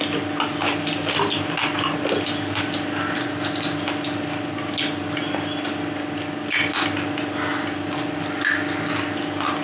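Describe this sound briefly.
Close-miked eating of chicken biryani by hand: chewing and mouth sounds with frequent small clicks and taps of fingers and food against a plate, a few sharper than the rest, over a steady low hum.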